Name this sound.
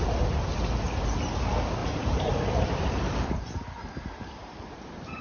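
ambient noise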